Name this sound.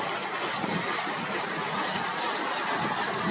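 wind and waves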